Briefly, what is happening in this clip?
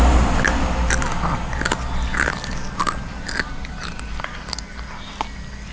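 A toddler biting and chewing a crunchy puffed ciki snack right at a clip-on microphone.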